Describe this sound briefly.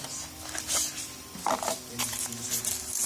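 Cardboard packaging and a plastic bag being handled: a box lid slid open and a wrapped device lifted out, with plastic crinkling and scattered light clicks and taps.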